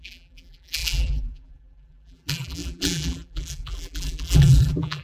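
Snap-off utility knife blade cutting and scraping through small polystyrene foam balls against a table, in a few short strokes with pauses between.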